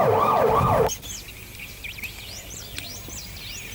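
Emergency vehicle siren sweeping up in pitch over and over, about two and a half sweeps a second, cut off suddenly about a second in. Faint bird chirps follow.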